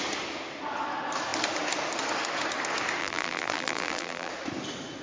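Crowd noise in a badminton hall during a doubles rally, a steady din of spectators that swells in the middle, with a quick run of sharp clicks and taps about a second in.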